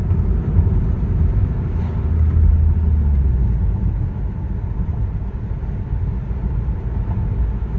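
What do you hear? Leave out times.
A car driving along city streets.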